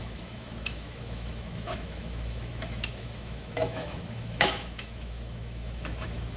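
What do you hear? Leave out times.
Metal tongs clicking and scraping against a ridged grill pan as chicken, potato and onion slices are turned, about a dozen light sharp clicks spread out.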